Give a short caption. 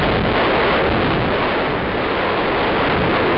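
Steady, loud wind rushing over the balloon capsule's onboard camera microphone as the capsule descends after its flight was cut short.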